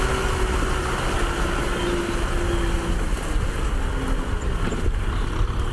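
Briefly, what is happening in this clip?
Farm tractor's diesel engine running under load.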